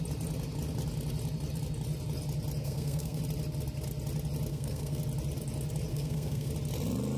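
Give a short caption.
Fox-body Ford Mustang drag car's engine idling with a rough, choppy lope.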